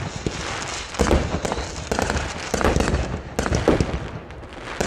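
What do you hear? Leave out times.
Fireworks going off: a dense, irregular run of bangs and crackles.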